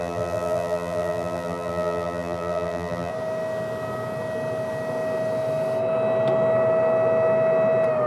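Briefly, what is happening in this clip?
American Sanders Legend belt floor sander running on hardwood: a steady high motor whine over a rough sanding hiss.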